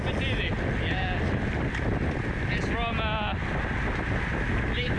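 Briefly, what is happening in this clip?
Wind rushing over the camera microphone of a moving road bike, a loud steady buffeting that masks most other sound.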